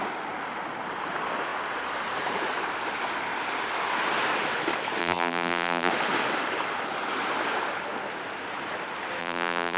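Small waves washing onto a sandy beach: a steady surf hiss that swells and eases.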